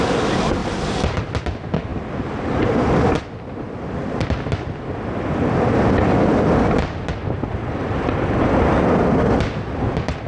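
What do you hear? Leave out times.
Professional aerial fireworks display: shells bursting with sharp bangs, often several in quick succession, over a continuous rumble and crackle that swells and dies away between salvos.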